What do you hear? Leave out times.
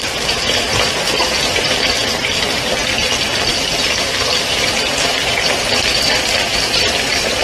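Zucchini slices shallow-frying in oil in a skillet: a faint, steady sizzle with scattered small crackles.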